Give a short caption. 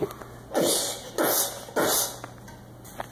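A young child's voice making a string of short, breathy vocal bursts.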